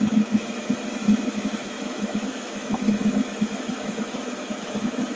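Several fidget spinners spinning flat on a table: a low, steady whirring hum from their ball bearings and bodies vibrating against the tabletop.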